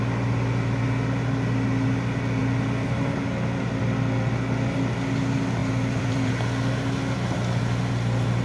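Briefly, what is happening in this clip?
Volvo EC210 crawler excavator's diesel engine running steadily with a constant hum while the machine digs.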